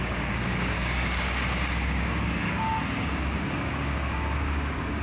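A city bus passing at close range: low engine rumble and road noise that swell about a second in and then ease off. A few short high beeps sound in the middle.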